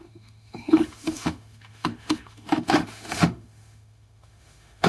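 EGO 56V 12 Ah battery's plastic casing scraping and knocking against the plastic storage compartment of an EGO 56V mini bike as it is pushed in by hand, in a run of short rubs and bumps. A few more clunks follow near the end.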